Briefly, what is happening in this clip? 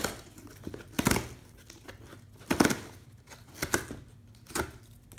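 Cardboard shipping box being torn open along its perforated tear strip and handled.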